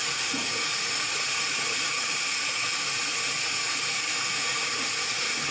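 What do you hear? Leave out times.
Bathroom sink tap turned on and water running steadily into the basin, a loud even hiss.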